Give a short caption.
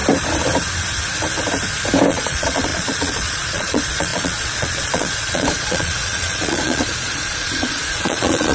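Cordless drill spinning a mixing rod in a backpack sprayer's plastic tank, a steady motor whir with the fertilizer solution churning and knocking against the tank.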